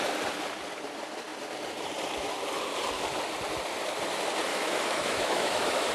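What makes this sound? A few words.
waterfall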